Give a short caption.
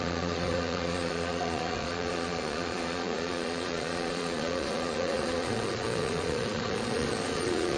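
Motor-driven pump running steadily, its hum stepping to a new pitch a few times, while its hose jets water into a blocked sink drain and the water splashes.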